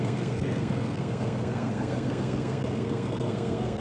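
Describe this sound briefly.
A steady motor drone: a low, constant hum under an even hiss, with no change in pitch.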